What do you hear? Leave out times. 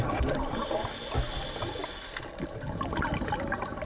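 Underwater scuba breathing through a regulator.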